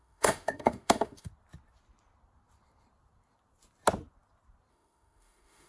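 An axe-headed Thor's hammer (a throwing hawk) chopping into wood on a stump chopping block. A light tap, then a quick run of several blows a little under half a second in, and one hard single chop a few seconds later.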